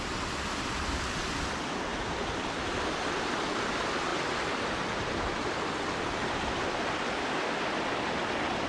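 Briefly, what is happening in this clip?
Steady rushing road and wind noise of a car driving at speed on the highway.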